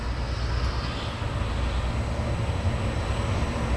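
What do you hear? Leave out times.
Railway locomotive noise.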